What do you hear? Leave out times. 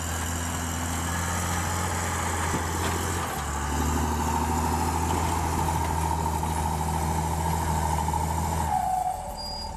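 LiuGong motor grader's diesel engine running steadily under load as the blade spreads loose soil.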